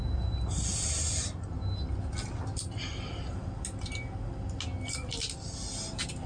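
A person eating: chewing with wet mouth clicks and smacks, with a short hiss about a second in, over a steady low hum.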